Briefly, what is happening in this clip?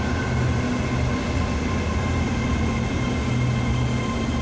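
SRT Red Line electric commuter train pulling into a station platform and slowing to a stop, with a steady low hum.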